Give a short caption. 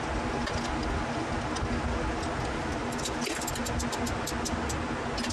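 Metal hand tools clinking and clicking as spark plugs are fitted into an engine's cylinder head with a socket and extension.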